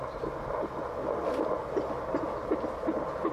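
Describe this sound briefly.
Fetal heartbeat through the speaker of a handheld fetal Doppler, its probe held on the mother's belly.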